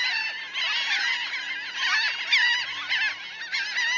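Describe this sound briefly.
Large flock of laughing gulls calling close by: a dense, continuous chorus of many overlapping calls.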